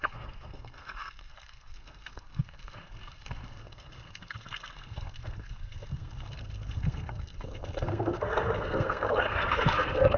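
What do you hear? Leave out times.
Sea water sloshing and washing around shore rocks.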